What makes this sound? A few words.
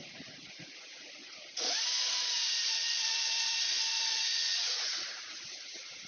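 electric drill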